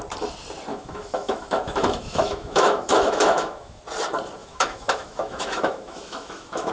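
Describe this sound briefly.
Irregular knocks, clunks and rustling of gear being handled as a metal two-burner propane camp stove is set up on a wooden board.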